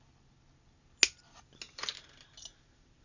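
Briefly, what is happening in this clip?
Small metal clicks and ticks of jewelry wire and a metal pendant being wrapped and handled by hand.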